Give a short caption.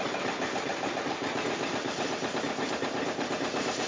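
Demolition excavator at work on reinforced concrete.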